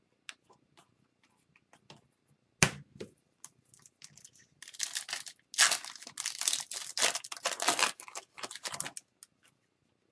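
Hands handling trading cards with a few light clicks and a sharp knock about two and a half seconds in, then the wrapper of a 2021-22 Upper Deck Series 2 hockey card pack being torn open and crinkled for several seconds.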